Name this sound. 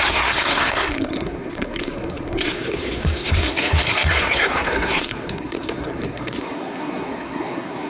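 water pouring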